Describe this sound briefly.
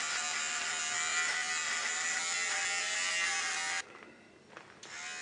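Electric beard trimmer buzzing steadily as it cuts through a full beard.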